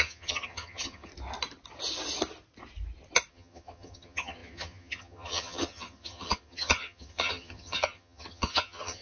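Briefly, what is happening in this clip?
Close-up eating sounds of spicy ramen noodles.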